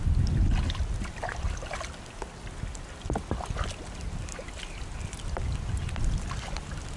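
Hands splashing and groping in shallow muddy water, with a few sharp little splashes, over wind rumbling on the microphone that is strongest in the first second.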